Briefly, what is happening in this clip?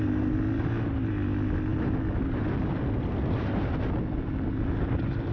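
Yamaha dirt bike engine running under way, its pitch rising and falling as the throttle is worked.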